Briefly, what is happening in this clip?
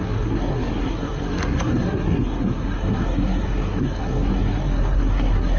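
2017 Mercedes-AMG C43's twin-turbo V6 idling steadily, heard from inside the cabin.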